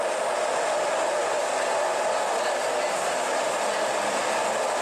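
An electric kitchen appliance motor running with a loud, steady whir.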